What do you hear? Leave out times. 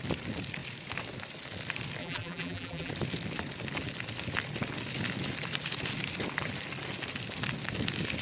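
Wind buffeting the microphone of a bicycle riding downhill, with a dense crackling rattle over a steady low rush.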